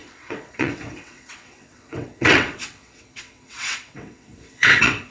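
Metal lid of a steel drum smoker being set on the barrel and worked into place: several metal clunks and a short scrape, the loudest knocks about halfway through and again near the end.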